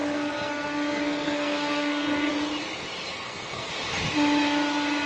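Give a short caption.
Indian Railways WAP-4 electric locomotive sounding its horn in five long blasts as it approaches and runs through the station at speed. The rumble of the train swells as it arrives.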